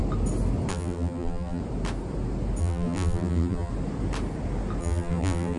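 Strong wind rumbling on the microphone, with ocean surf beneath it. A steady rhythm of sharp clicks, about one a second, runs over it.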